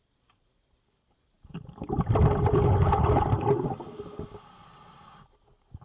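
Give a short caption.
Diver's exhaled air bubbling out underwater close to the microphone.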